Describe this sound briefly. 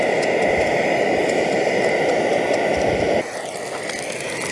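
Sliced green peppers and onions sizzling in a frying pan on a propane camp stove, with light clicks from a wooden spatula stirring them.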